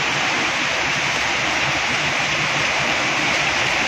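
Steady rain falling: an even, unbroken hiss with no separate drops or knocks standing out.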